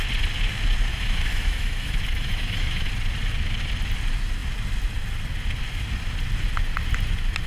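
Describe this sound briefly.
Skis running fast over groomed snow, a steady scraping hiss mixed with wind rumble on the camera microphone, with a few sharp clicks.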